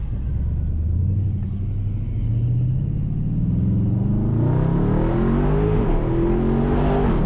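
Jeep Grand Cherokee SRT's V8 engine pulling the car away, heard from inside the cabin. It runs steadily for the first couple of seconds, then the revs climb, drop briefly at a gear change about six seconds in, and climb again.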